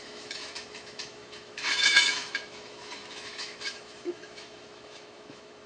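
Small objects being handled by hand: a rustle with light clinks about one and a half seconds in, then a few faint taps, over a low steady hum.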